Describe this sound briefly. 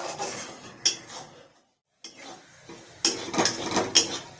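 Steel spatula scraping and clattering against a kadhai as frying masala is stirred, in irregular strokes.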